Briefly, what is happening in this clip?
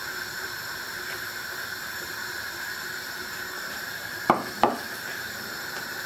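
Steady hiss from a pot of soup simmering on a gas stove.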